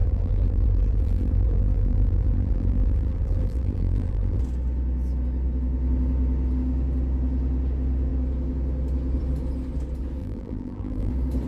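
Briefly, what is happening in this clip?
Alexander Dennis Enviro 400 double-decker bus heard from inside while on the move: a steady low engine and road rumble, the engine note shifting a few times.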